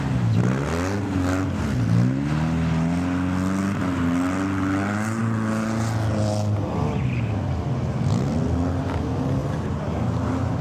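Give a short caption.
BMW E30 318is's 1.8-litre four-cylinder engine revving hard as the car slides through the turns on ice, its pitch climbing and dropping several times as the driver works the throttle and gears.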